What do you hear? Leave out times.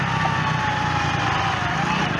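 Small commuter motorcycle's engine running under way.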